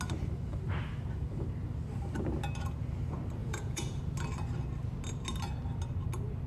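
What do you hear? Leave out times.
Scattered light metallic clicks and clinks as the screws, hex key and metal heat-press plates are handled during assembly.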